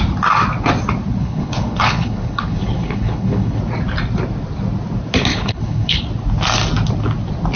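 A person chewing toasted sourdough cheesy bread, with scattered faint crunches and a louder crunch about half a second in.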